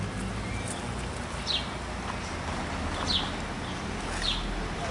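A bird calling three times in short, high, downward-sliding chirps over faint outdoor background hum, with a brief click at the very start.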